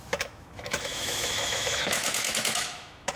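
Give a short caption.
DeWalt cordless impact wrench on its lowest setting tightening wheel nuts.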